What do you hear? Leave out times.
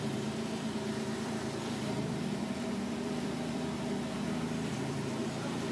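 Engines of concrete-pouring machinery running steadily, a low drone whose pitch shifts a little.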